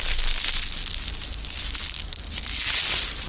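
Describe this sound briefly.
Snail feeding on a clover flower, close-miked: dense, crackly crunching of its jaw and radula rasping the petals.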